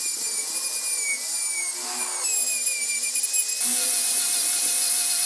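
A chisel knocks sharply into the wood at the very start. Then a handheld rotary tool (Dremel-type) grinds the wood with a high whine that wavers in pitch. From about three and a half seconds in, an angle grinder fitted with a sanding disc runs steadily as it sands the carved wood, cutting off abruptly near the end.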